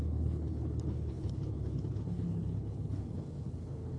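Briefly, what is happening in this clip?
A single-deck bus's engine heard from inside the passenger saloon while the bus is under way.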